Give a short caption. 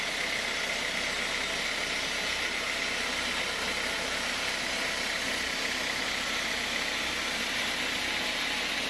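Band sawmill running steadily with a constant high whine from the blade and machinery.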